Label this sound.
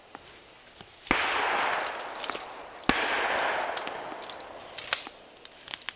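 shotgun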